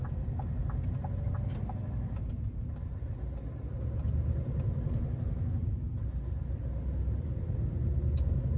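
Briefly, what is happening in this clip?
Lorry cab.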